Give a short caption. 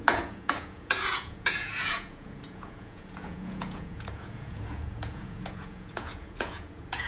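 Metal spatula stirring and scraping thick pav bhaji around a metal kadai, with irregular scrapes and clinks against the pan.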